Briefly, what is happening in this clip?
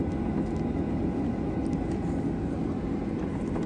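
Inside the cabin of a Boeing 737-800 taxiing on the ground: a steady loud rumble from the airframe and wheels rolling over the taxiway, with the CFM56 engines at low power giving a steady whine.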